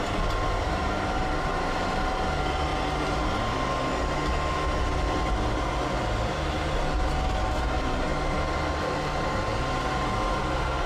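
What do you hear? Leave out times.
LIECTROUX B3000 PLUS robot vacuum running: a steady whirr of its suction fan and brushes with a thin high whine on top.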